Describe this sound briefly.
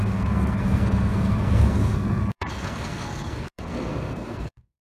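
Motor vehicle engine drone and road noise heard from inside a moving vehicle, a steady low hum.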